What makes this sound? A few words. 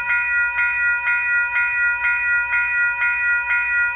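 crossing bell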